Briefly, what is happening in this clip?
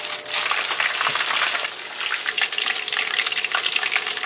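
Starch-coated chicken pieces deep-frying in a pan of hot oil.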